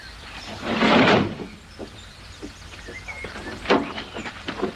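Birds chirping against an outdoor background, with a brief rushing swell about a second in, then a series of sharp knocks and clicks near the end.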